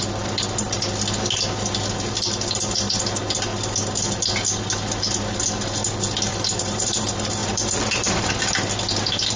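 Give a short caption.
Continual irregular popping and crackling from hot mineral oil, at about 120 °C, with pieces of laser-sintered nylon in it: moisture boiling out of the nylon, which the experimenter is pretty sure of.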